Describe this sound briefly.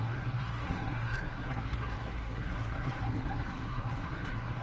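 New Holland TD85 tractor's turbocharged diesel engine running steadily under load, pulling a disc harrow through ploughed soil, heard from inside the cab. A steady turbo whine sits over the deep engine drone.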